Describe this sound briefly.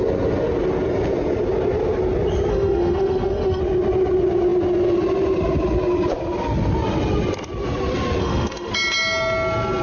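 Sydney Metro driverless train (Alstom Metropolis) running into an underground station behind platform screen doors. Steady rumble of wheels on rail, with a humming tone and a whine from the electric traction that fall in pitch as it slows to a stop.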